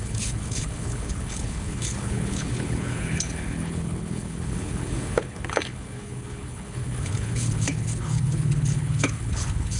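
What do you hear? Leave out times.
Ratchet wrench clicking in short quick runs and metal tools clinking against the camshaft caps of an open cylinder head.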